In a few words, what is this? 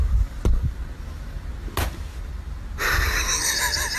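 knocks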